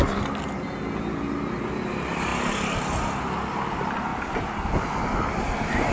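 Steady outdoor road-traffic noise from a nearby highway, with wind blowing on the microphone.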